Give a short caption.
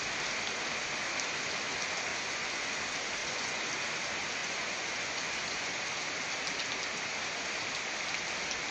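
Steady rain falling on grass, trees and paving: an even hiss with scattered sharper drop taps.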